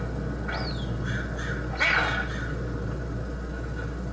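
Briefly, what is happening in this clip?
A cat batting a small food dish across a porch floor: a few short clatters and scrapes over a steady low hum.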